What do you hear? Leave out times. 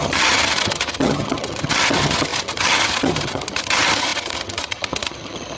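Consumer firework barrage cakes firing.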